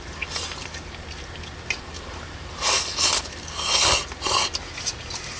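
Someone eating soba noodles: several short slurps, the loudest a little past the middle, with quieter chewing and eating sounds around them.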